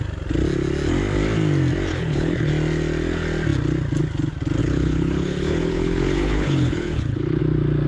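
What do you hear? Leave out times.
Dirt bike engine running under throttle over rough, rutted ground, its revs rising and falling as the rider works the throttle.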